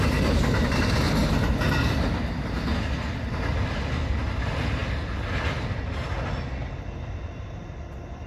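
Grain hopper wagons of a freight train rolling past, wheels clacking over the rail joints, then the rumble fades steadily as the end of the train moves away.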